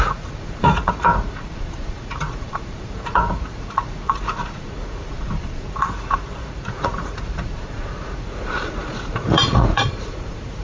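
Hand tools and metal suspension parts clicking and clinking now and then during work on a car's front suspension, with a louder run of clinks about nine and a half seconds in. A brief rustle of clothing at the start.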